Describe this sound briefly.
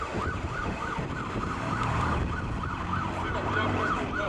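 Siren of a Dennis Dart Command Support Unit fire truck on an emergency run, growing louder as it approaches. It sounds a fast warbling yelp.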